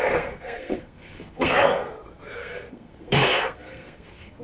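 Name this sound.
breathing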